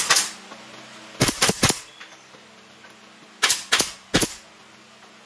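Pneumatic nail gun firing nails into wooden chair slats: three quick groups of sharp shots, a few in each, with short pauses between.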